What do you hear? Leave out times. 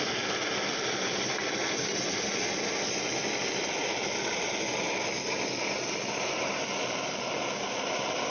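Portable canister gas stove burner running: a steady, loud hiss-roar of burning gas whose tone shifts slowly, with a few light clicks along the way.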